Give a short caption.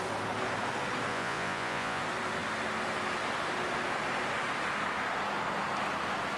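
Steady wash of traffic on a flooded road: tyres hissing and swishing through standing water, with faint engine hum underneath.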